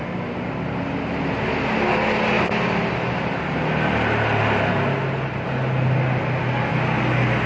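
Low hum of motor vehicle engines going by, swelling and fading twice, with one sharp click about two and a half seconds in.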